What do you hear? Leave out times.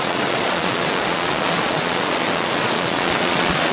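Rain-swollen cave stream cascading over sandstone ledges: a steady, loud rush of water, running high after heavy rain.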